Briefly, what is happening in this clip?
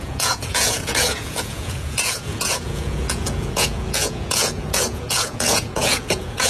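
Flat spatula scraping and stirring chopped green chillies and onions frying in a steel kadai.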